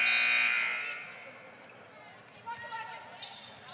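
The last sound of the preceding clip rings away over about the first second. Then faint live sound from a basketball court follows: a few short, faint noises from players and the ball about three seconds in.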